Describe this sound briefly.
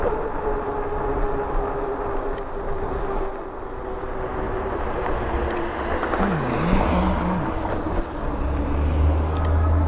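Himiway Zebra e-bike under way: its rear hub motor gives a steady whine that slowly falls in pitch, over continuous wind and road noise.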